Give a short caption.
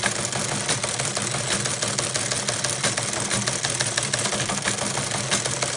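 Teletype Model 15 teleprinter printing line after line: its motor runs with a steady hum under a rapid, continuous mechanical clatter of the typebars striking.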